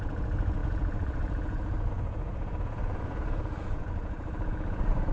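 Motorcycle engine running steadily at low speed, a low even drone with rapid firing pulses.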